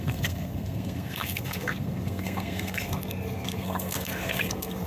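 Squelching footsteps and scattered wet clicks on soft tidal mud, over a steady low engine-like hum.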